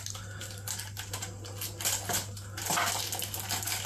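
Rapid light clicks and rattles from a shower hose being handled and uncoiled, with a louder knock about three seconds in, over a steady low hum.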